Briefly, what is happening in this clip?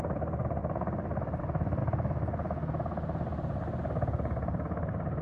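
Helicopter rotor chop: a steady, fast, even beating from the blades of a helicopter in flight.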